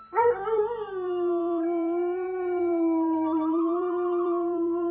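A dog howling: one long howl that wavers at the start and then holds at a steady pitch.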